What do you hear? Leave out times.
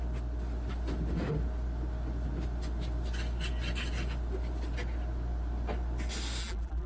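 MIG welder on steel plate: two brief tack welds.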